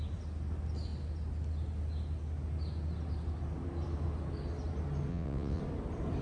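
Birds chirping in short calls, about one a second, over a steady low outdoor rumble.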